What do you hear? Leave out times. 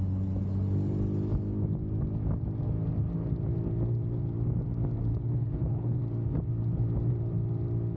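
Small petrol engine of a Chinese mini Jeep running while it is driven.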